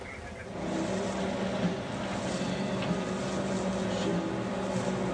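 Boat engine running steadily with a low hum over a rushing noise, growing louder about half a second in.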